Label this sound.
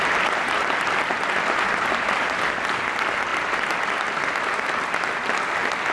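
applause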